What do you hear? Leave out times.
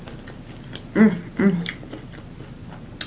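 Close-up mouth sounds of someone biting and chewing cornmeal-breaded fried shrimp: wet chewing with scattered small crunchy clicks.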